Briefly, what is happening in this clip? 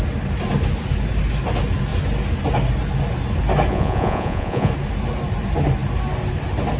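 Meitetsu 9500 series electric commuter train running along the line, heard from the front of the car: a steady low rumble of wheels and motors, with scattered clicks and knocks from the wheels on the rails.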